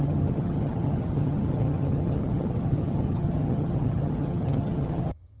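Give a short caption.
A bass boat's outboard motor running at speed, a loud steady drone over a rush of wind and water noise.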